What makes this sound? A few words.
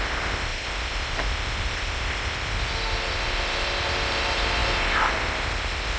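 train horn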